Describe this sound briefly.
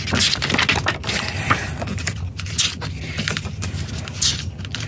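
Glossy pages of a photo book being turned by hand one after another: quiet paper swishes and rustles.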